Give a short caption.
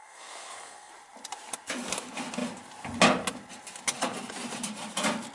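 Soapstone carving being handled on a shelf.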